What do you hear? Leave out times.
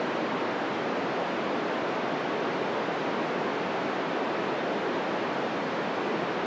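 FM radio receiver hiss: steady static on 145.800 MHz with the squelch open and no SSTV tones from the International Space Station coming through.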